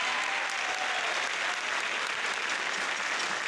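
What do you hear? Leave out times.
Audience applauding steadily.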